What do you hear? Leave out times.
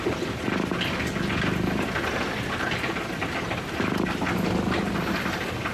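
Orange-and-white cat purring close to the microphone.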